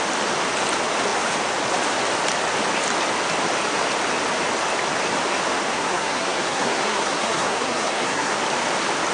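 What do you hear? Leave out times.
Fast-flowing river water rushing steadily.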